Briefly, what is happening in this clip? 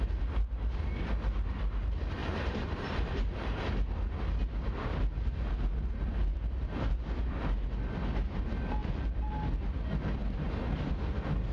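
Freight train's TTX flatcars, loaded with wind turbine blades, rolling steadily past: a continuous rumble of steel wheels on rail with frequent short clicks.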